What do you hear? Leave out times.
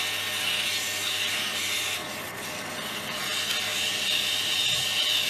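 Abrasive cloth rubbing on a cold-rolled steel bar spinning in a metal lathe, a steady hiss over the low hum of the lathe, polishing the turned bar to size.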